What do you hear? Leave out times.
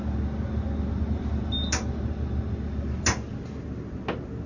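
Elevator car travelling down with a steady low hum.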